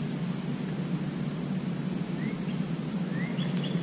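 Steady high-pitched drone of insects, with a few faint short chirps over it. A small splash in the water comes near the end.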